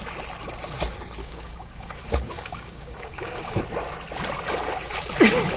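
A swimmer's strokes splashing and sloshing through calm river water, with a couple of dull low thumps.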